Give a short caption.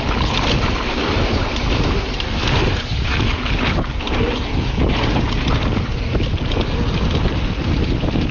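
Wind buffeting an action camera's microphone as a mountain bike rolls along a dirt trail, a steady low rumble with tyre noise and frequent small knocks and rattles from the bike over the ground.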